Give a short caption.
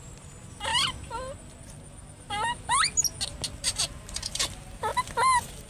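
Baby monkey calling over and over.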